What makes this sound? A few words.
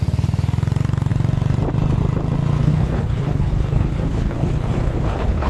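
motorcycle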